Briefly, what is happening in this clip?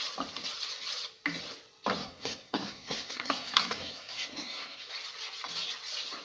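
Spatula scraping and stirring roasted chickpeas through sticky jaggery syrup, cooked to the hard-crack stage, in a pan: a run of irregular scrapes with light knocks as the chickpeas are turned over.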